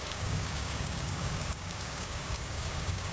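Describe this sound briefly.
Steady rain falling on a wet street: a dense, even hiss, with low rumbles swelling and fading underneath several times.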